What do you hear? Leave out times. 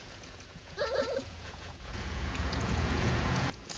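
Young puppies at a food bowl.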